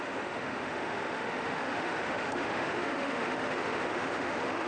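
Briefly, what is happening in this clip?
Steady hum with hiss, broken by a few faint clicks.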